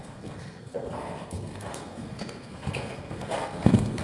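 Hoofbeats of a saddled horse cantering on the sand footing of an indoor arena: a quick, uneven run of dull thuds that is loudest near the end, as the horse passes close.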